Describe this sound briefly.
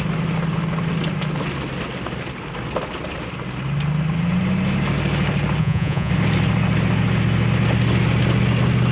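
Truck engine running as it drives a gravel road, heard from inside the cab over the noise of the tyres on gravel.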